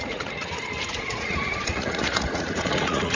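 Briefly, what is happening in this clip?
Battery-powered ride-on toy jeep driving: its electric drive motors whine steadily, the pitch drifting lower and back up as it slows and speeds, over the rumble of hard plastic wheels rolling on rough concrete.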